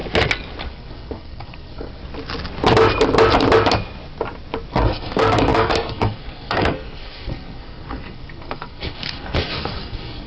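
Punch-down tool snapping Cat 5 wires down into a 110 connecting block, punching them down to seat and cut each wire. There are sharp clicks and snaps in clusters about 3 and 5 seconds in, with smaller plastic clicks from handling between them.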